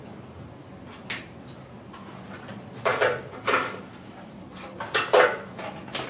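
Whiteboard eraser wiping across the board in short brushing strokes: a single stroke, then two longer ones about two and a half seconds in, then a quicker run of strokes near the end.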